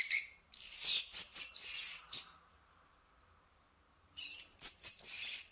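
Orange-headed thrush singing loud, high, rapid phrases in two bouts, the second starting about four seconds in.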